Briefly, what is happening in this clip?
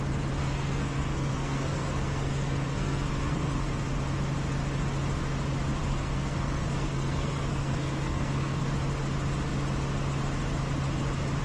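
Light helicopter in flight, heard from inside the cabin: a steady drone of engine and rotors, with a strong low hum over an even rushing noise.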